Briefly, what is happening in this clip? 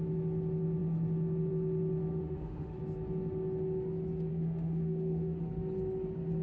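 Airbus A320 cabin noise while taxiing: the engines at idle give a steady hum with two strong steady tones, one low and one a little higher, unchanging throughout.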